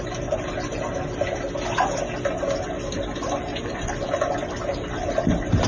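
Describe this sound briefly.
Steady rushing, water-like noise.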